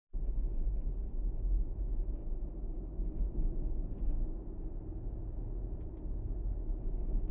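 Steady road noise inside a moving car: a low rumble of tyres and engine that begins abruptly a moment in and holds even.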